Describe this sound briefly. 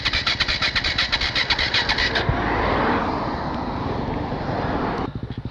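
Single-cylinder four-stroke enduro dirt bike engine running. It starts as a quieter, even idle.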